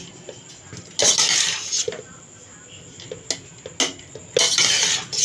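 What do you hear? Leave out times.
Fried rice being stirred gently in a pan.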